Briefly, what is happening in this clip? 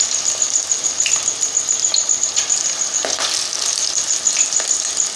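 Pakoras deep-frying in a kadhai of hot oil, sizzling and crackling steadily. Over it runs a high, fast-pulsing trill.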